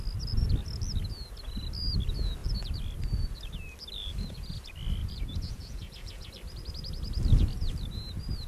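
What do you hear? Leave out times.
A songbird singing a long run of varied high, quick notes.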